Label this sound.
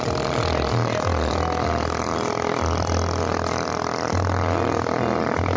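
boat engine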